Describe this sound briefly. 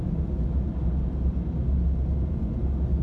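Steady low rumble of a car cruising on a highway, heard from inside the cabin.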